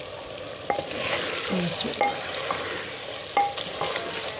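Wooden spoon stirring chopped onions and green chillies into bitter gourds frying in an earthenware clay pot, with a soft sizzle. The spoon knocks against the pot four times, each knock ringing briefly.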